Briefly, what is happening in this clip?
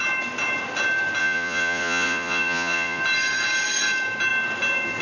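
Double-stack container freight train rolling past at a grade crossing, steel wheels clicking in a steady rhythm over the rail joints. A crossing bell rings steadily over it.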